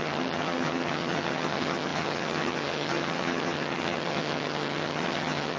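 Waterfall rushing steadily: a constant, even wash of falling water close by.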